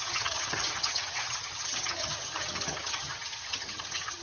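Vinegar-marinated milkfish (bangus) frying in hot oil in a small steel wok: a steady sizzle dense with fine crackles and pops.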